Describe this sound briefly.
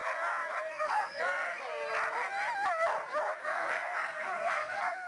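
Many harnessed sled dogs barking and yelping at once in a dense, unbroken chorus.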